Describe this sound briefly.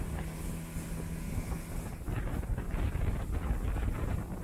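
Tour boat's engine running with a steady low drone, while wind buffets the microphone for much of the first part.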